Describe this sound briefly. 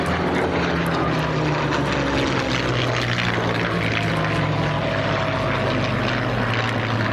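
Several Merlin-engined World War II propeller fighters flying past in a display, their V12 piston engines running steadily, with an engine note that falls slowly in pitch as an aircraft passes.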